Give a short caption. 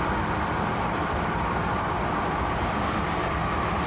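Inside a moving MTR M-Train metro car, running steadily through the tunnel: an even rumble of wheels on rail with a steady hum from the train's motors, unchanging in level.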